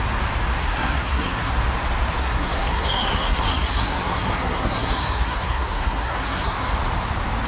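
A few short, high bird chirps in the middle, over a steady low outdoor rumble.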